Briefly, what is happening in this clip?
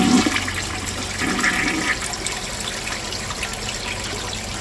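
Briggs Altima toilet flushing.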